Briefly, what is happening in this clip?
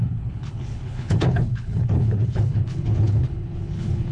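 Split firewood knocked and scraped into a smoker's firebox: a string of irregular wooden knocks spread through, over a steady low hum and rumble.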